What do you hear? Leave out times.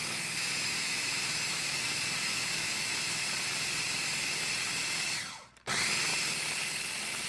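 A knife chopping red chilies on a wooden cutting board, with sparse, irregular knocks.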